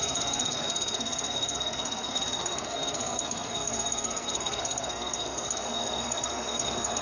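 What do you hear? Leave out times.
Radius cutter on a milling machine cutting the head of a stainless steel T-bolt, giving a steady high-pitched whine over the hiss of mist coolant spray.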